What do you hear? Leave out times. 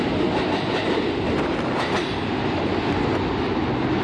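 Alstom R160 subway train running past the platform without stopping: a loud continuous rumble of steel wheels on rail with a steady clicking over the rail joints.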